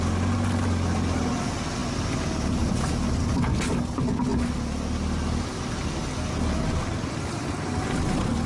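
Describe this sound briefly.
Tyre and road noise of a car driving, heard from under the car beside the rear wheel, with wind rushing over the microphone. The noise swells and fades with a few low thumps and faint rising-and-falling tones now and then.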